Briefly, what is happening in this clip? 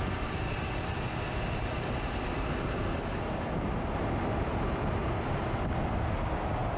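Ford Focus RS's turbocharged 2.3-litre four-cylinder, fitted with a Borla ATAK exhaust, pulling hard at track speed, its note rising and falling through the gears over heavy wind and tyre noise.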